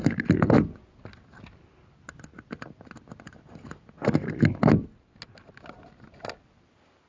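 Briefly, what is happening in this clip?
Cartridges being pressed one by one into a Bersa Thunder .380 pistol magazine: scattered small metallic clicks and scrapes, with rounds rattling in a plastic ammo tray.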